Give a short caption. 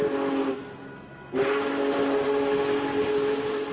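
Steam whistle of Union Pacific Big Boy 4014, a 4-8-8-4 articulated steam locomotive, blowing a long chord of several tones.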